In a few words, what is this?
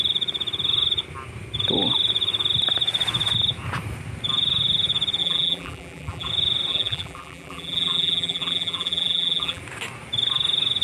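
cricket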